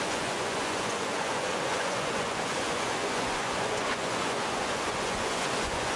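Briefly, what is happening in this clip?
Hurricane storm-surge surf and floodwater rushing, with strong wind, making a steady, unbroken wash of noise.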